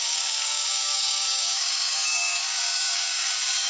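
Angle grinder with a thin cut-off wheel cutting into a 1/4-inch steel plate on a lower control arm, running steadily under load with a high-pitched whine.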